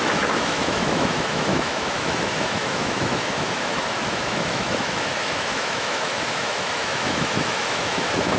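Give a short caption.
Ocean surf from a hurricane swell breaking and washing in steadily, with wind buffeting the microphone.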